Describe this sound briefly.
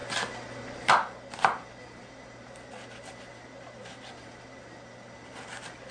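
Chef's knife cutting a white onion on a wooden cutting board.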